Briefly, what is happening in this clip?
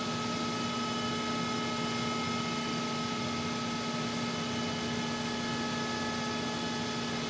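Steady electrical hum from power-plant switchgear cabinets: several fixed tones over a constant hiss, unchanging throughout.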